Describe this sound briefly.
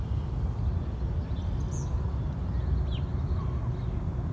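Outdoor ambience: a steady low rumble with a few faint, brief bird chirps scattered through it.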